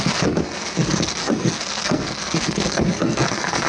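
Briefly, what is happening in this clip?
Fireworks going off in rapid succession: a dense, unbroken stream of pops, bangs and crackling bursts as shells and comets fire and break overhead.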